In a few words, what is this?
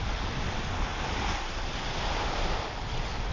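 ocean waves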